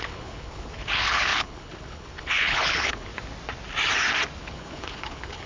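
Elmax steel knife blade slicing through a sheet of copy paper three times, each cut a short rasp of about half a second, with light paper rustles after. The edge carries small chips from being driven into bamboo knots.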